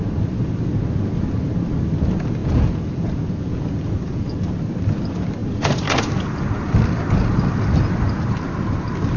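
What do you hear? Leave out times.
Nissan NV200 van heard from inside the cabin while driving at low speed: a steady low engine and road rumble.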